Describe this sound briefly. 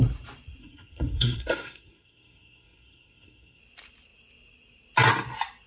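Metal clanks and clicks of a C-frame valve spring compressor and valve parts while valves are removed from a 1973 Triumph Spitfire cylinder head: a series of separate knocks.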